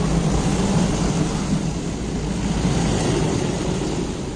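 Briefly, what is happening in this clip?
Automatic car wash heard from inside the car: water spraying and drumming on the windshield over a steady machinery hum.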